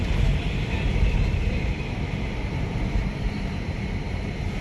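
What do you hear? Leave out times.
Steady engine and road rumble inside a moving ambulance's cabin.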